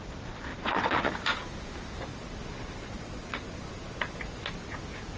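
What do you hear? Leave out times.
Die-cut patterned paper pieces being handled.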